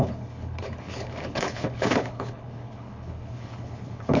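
Clear plastic action-figure packaging being handled and opened: a few sharp plastic clicks and crackles, the loudest right at the start and another near the end.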